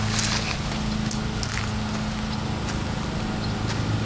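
A steady low hum under faint rustling, with one small click a little over a second in.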